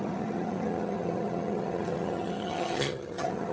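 Forging press's motor running with a loud, steady hum as hot steel sits under the die. A short hiss and a click about two and a half seconds in.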